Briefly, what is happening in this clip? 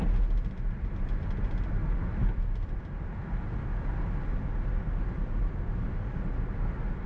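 Car engine and road noise heard from inside the cabin.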